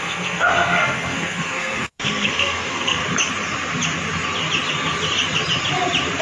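House sparrows chirping, many short chirps over a steady background hiss; the sound cuts out for an instant a little under two seconds in.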